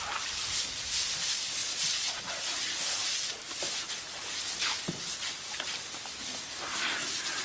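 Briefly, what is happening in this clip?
Water jet from a hose spraying onto a young elephant calf lying in mud: a steady hiss of spray, with a few short sharp splashes or knocks.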